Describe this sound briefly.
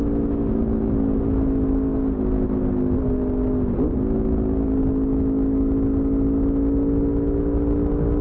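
Aprilia RSV4 RF's V4 engine through a de-catted SC Project CRT exhaust, loud, holding a steady note at cruising speed.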